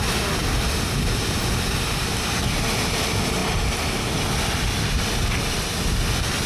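Grand Geyser erupting: a steady, dense rush of water jetting and falling back, with deep uneven rumbling underneath.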